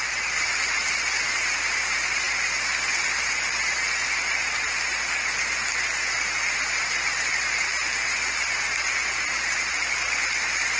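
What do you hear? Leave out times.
Steady rain falling on dense leafy trees, an even hiss that holds unchanged throughout.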